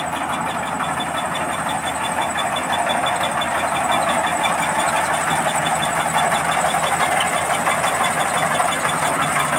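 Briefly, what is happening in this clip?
Rice combine harvester's engine and working machinery running steadily as it cuts through standing rice.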